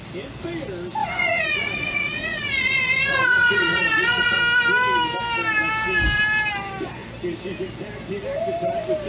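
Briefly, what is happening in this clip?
A baby crying in the distance: faint, wavering wails that rise and fall in pitch. Shorter cries come first.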